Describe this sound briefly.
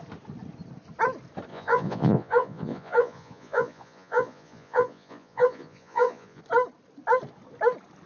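A dog barking over and over in short, high barks.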